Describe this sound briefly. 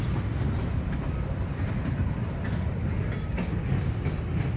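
A freight train rolling past with a steady low rumble.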